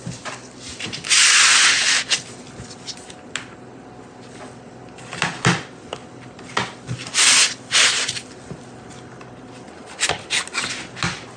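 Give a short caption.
Thin plastic pry pick scraping along the seam of an HP OMEN 16 laptop's bottom cover, with scattered sharp clicks as the cover's plastic clips pop loose.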